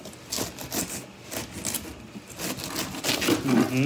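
Crisp, wet crunching and crackling strokes, roughly two a second, typical of someone chewing pineapple. A brief hummed voice sound comes near the end.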